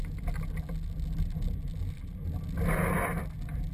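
Steady low rumble of wind buffeting the microphone, with a brief burst of hiss about three seconds in.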